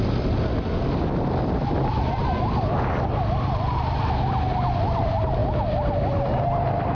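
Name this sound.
police siren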